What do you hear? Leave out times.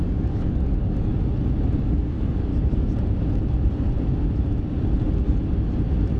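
Cabin noise inside an Airbus A320 on its approach to land: the jet engines and airflow make a loud, steady, even rumble that stays unchanged throughout.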